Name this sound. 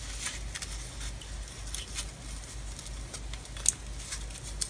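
velcro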